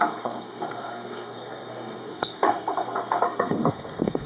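A tin putt-putt (pop-pop) steam boat's fire-heated boiler running with a rapid, faint clicking. The clicks start about halfway through and get louder and closer together toward the end.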